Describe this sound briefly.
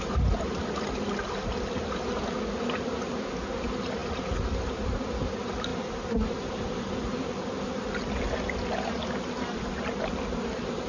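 Honeybees humming steadily over an open hive while sugar syrup trickles from a bucket into the in-hive feeder.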